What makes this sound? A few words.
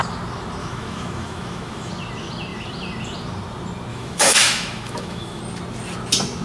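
air rifle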